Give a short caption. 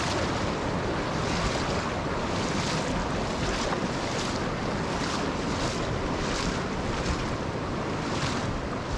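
Steady rush of a flowing river.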